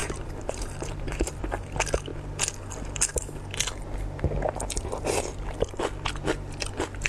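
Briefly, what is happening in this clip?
Close-miked biting and chewing of a rice-filled blood sausage, with many quick mouth clicks throughout and a steady low hum underneath.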